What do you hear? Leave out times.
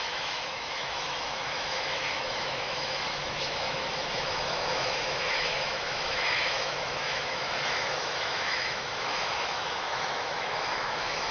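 Eurofighter Typhoon's twin EJ200 turbofan jet engines running steadily: a loud rushing noise with a thin high whine held throughout.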